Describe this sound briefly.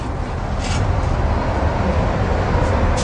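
Sharp metal clicks and knocks from hands turning a bolt on the steel lever of a homemade weighing scale.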